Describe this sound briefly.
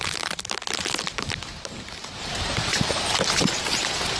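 Plastic bag wrapped over a camcorder crinkling and crackling against the microphone in wind and rain: many sharp, irregular crackles over a steady hiss.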